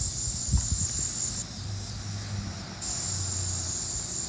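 Steady high-pitched chorus of crickets, with a faint low rumble of a car driving away down the street.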